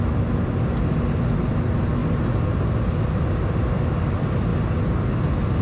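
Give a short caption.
Airbus A319 cabin noise in flight: the engines and airflow heard through the fuselage as a loud, steady low rumble, with a faint hum that comes and goes.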